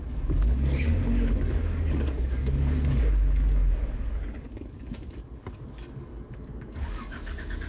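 Jeep Wrangler engine heard from inside the cab, with a knock at the start. It pulls the Jeep along a dirt trail, then drops back to idle about three and a half seconds in.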